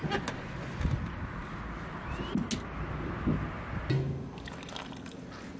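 Water pouring into a pan, with a few sharp knocks and scuffs of rubber boots being pulled off and set down on paving stones; the loudest knock comes about two and a half seconds in.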